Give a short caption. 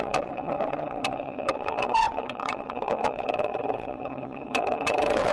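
Ride noise from a bicycle as heard by a camera mounted on its handlebars.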